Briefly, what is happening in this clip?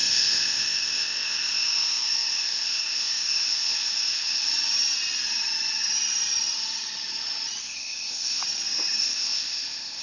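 Double Horse 9053 coaxial RC helicopter in flight: the whine of its small electric motors and rotors. The high pitch wavers up and down, and the sound swells and fades as the helicopter moves around.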